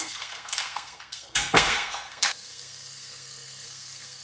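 A door handle and latch clicking, with a few knocks, then a kitchen tap running steadily into a kettle.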